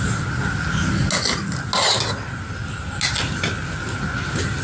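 Plastic rice paddle stirring cooked yellow rice in a rice cooker's inner pot, knocking and scraping against the metal pot a few times, with a short scrape about two seconds in.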